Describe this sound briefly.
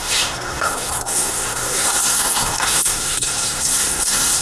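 Metal spoon stirring and scraping through a ceramic bowl of soup, a wet rustling with a few sharp clinks of spoon on bowl.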